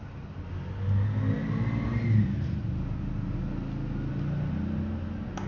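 A car engine running close by: its pitch rises to a peak about two seconds in, then holds steady.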